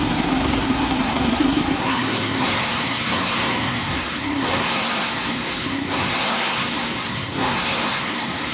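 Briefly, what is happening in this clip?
Howin FS-V800 model four-stroke V8 engine running.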